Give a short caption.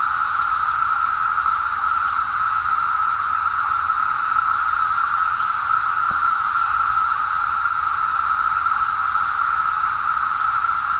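A dense chorus of 17-year periodical cicadas (Magicicada) singing: a very loud, steady, unbroken whirring drone with a fainter high hiss above it, a sound the recordist likens to a UFO.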